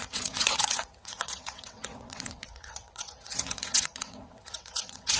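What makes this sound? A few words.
plastic bag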